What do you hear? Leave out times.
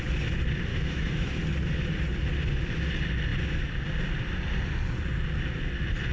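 Steady wind rush on the microphone of a camera mounted on a moving bicycle, mixed with the rumble of the tyres rolling over asphalt. A few sharp knocks stand out.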